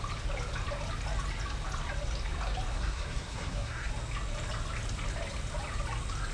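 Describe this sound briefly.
Water trickling and splashing steadily from a garden fountain, over a low steady rumble.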